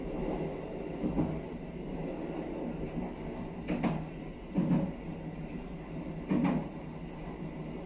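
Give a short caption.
Kaligung passenger train running along the track.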